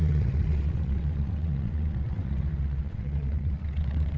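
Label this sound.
motorcycle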